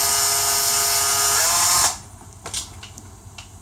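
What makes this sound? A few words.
electric screwdriver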